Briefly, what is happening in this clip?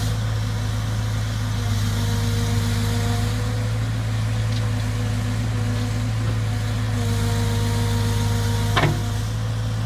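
Diesel powertrain of a 1979 JCB 3C backhoe loader running steadily.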